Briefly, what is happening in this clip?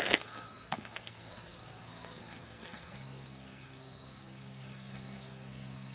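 Outdoor insects trilling steadily in high, thin tones, one of them pulsing evenly.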